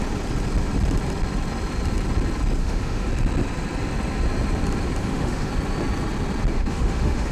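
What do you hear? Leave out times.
Traxxas X-Maxx electric RC monster truck heard from its own onboard camera.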